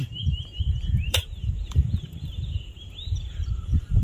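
Wind buffeting the microphone in gusts, with a bird in the background giving a run of short, quick chirps. A single sharp click comes a little over a second in.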